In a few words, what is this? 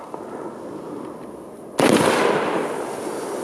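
fireworks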